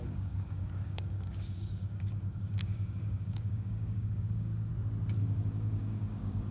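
A steady low rumble with a hum, like a running motor, with a few sharp clicks scattered through it and a short hiss about one and a half seconds in.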